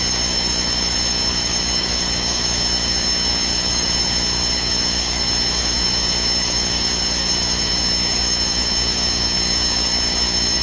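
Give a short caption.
Steady electrical hum with a constant hiss on the aircraft's cockpit radio and intercom audio feed, with no transmissions, during the climb.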